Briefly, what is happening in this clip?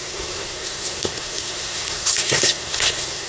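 Game cards and the plastic box insert being handled: scattered clicks and short rustles.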